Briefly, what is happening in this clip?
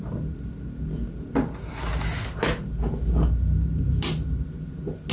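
Plastic toolbox case of a DIY battery power station clicking and knocking as it is handled, turned and its switches pressed.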